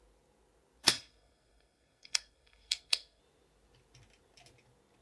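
Spring-loaded desoldering pump (solder sucker) firing with one sharp snap about a second in as it pulls molten solder off the joint, followed by three lighter sharp clicks and a few faint clicks near the end.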